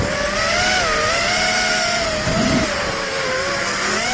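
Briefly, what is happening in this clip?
FPV quadcopter's brushless motors and propellers whining, the pitch rising and falling with the throttle as it swoops and banks, recorded close by the onboard camera. A few short gusts of wind rumble hit the microphone.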